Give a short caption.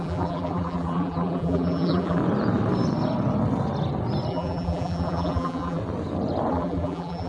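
Fighter jets flying overhead.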